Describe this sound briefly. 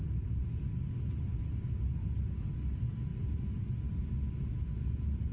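Cabin noise of a turboprop airliner on its descent to land: the engine and propeller make a loud, steady low drone with a thin constant high tone running above it.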